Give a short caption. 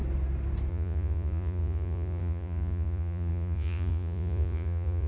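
Volvo B7TL double-decker bus's six-cylinder diesel engine running on the move, heard from the lower deck, its note rising and falling as the bus pulls and eases off.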